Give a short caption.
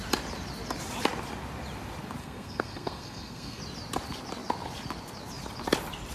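Racket-sport doubles play in a sports hall: irregular sharp hits and ball or shuttle strikes, with shoes squeaking on the court floor now and then, over a steady hall hum.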